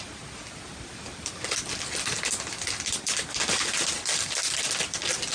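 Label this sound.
plastic bag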